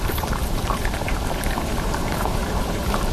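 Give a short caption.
European badgers and red foxes crunching peanuts: a steady scatter of small crunches and clicks as they chew, over a constant background hiss.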